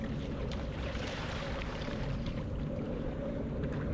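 Sea-Doo Fish Pro jet ski engine idling with a steady hum, under water sloshing and splashing around the hull.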